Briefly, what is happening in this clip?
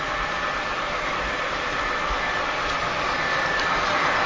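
O scale model train running on three-rail track.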